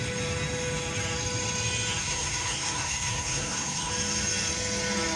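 Freight train of tank cars rolling through a railroad crossing: a steady rumble of wheels on rail with a faint steady whine, growing slightly louder.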